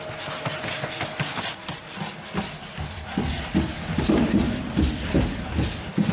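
Boston Dynamics SpotMini quadruped robot walking: its feet knock on the wooden floor and stair treads in irregular clacks. The clacks get heavier and more frequent from about three seconds in as it steps down the stairs, the loudest a little after four seconds.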